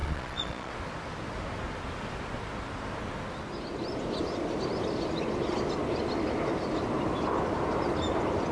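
Meitetsu electric train approaching, its running noise growing steadily louder from about three and a half seconds in. Wind buffets the microphone near the start, and small birds chirp faintly.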